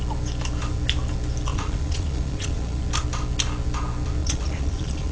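A person eating: chewing and mouth noises with scattered light, irregular clicks from wooden chopsticks against a plastic food tray, over a steady low hum.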